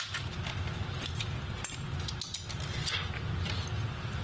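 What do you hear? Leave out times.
Scattered small clicks and taps of a screwdriver on small laptop screws and of metal and plastic parts being handled, over a steady low hum.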